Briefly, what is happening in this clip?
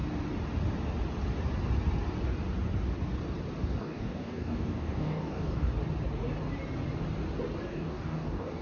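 Street traffic: motor vehicles drive past, one passing close.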